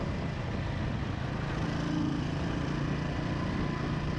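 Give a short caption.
Yamaha SR500's 499 cc single-cylinder four-stroke engine, breathing through an aftermarket Sims Craft exhaust, running steadily at medium-high to high road speed.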